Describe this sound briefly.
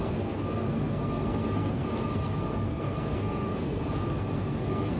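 Steady cabin noise of a Delta CRJ-900 regional jet on approach, heard from inside the cabin: the even drone of its turbofan engines and airflow, with a thin steady whine running through it.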